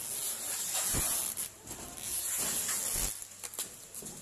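Clear plastic wrap on a cardboard carton rustling and crinkling as a hand handles it right by the microphone, in loud surging hisses, with a couple of dull knocks about a second in and about three seconds in.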